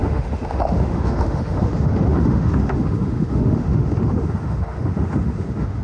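Pickup truck engine running as the truck drives slowly past on a dirt lot, with a brief sharp sound about half a second in.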